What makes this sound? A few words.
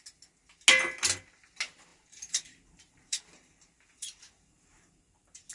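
pipe cutter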